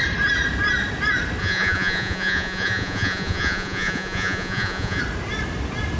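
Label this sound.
bird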